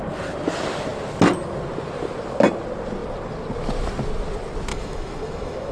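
Camp stove burning under a steel kettle with a steady buzzing hum. Two sharp knocks about a second in and again a second later.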